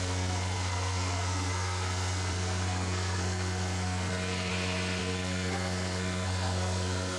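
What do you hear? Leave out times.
Water-cooled spindle of a CNC stone machining centre grinding a recessed drainer into a granite or quartz worktop.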